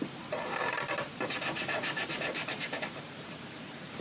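Felt-tip pen scratching on paper as a poster is coloured in, with quick back-and-forth strokes of about five a second that stop about three seconds in. The sound is faint.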